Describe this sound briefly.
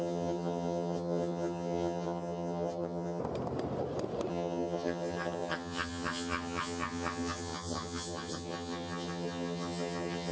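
Miniature ridable trains rolling past at rail level. A low running rumble with wheels clicking over the rail joints comes first.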